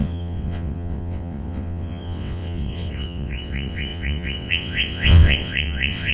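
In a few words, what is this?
bird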